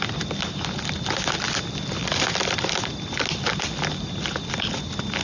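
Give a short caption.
A snack bag crinkling in the hands, with crunching as baked cheddar cheese balls are chewed: scattered, irregular crackles and crunches.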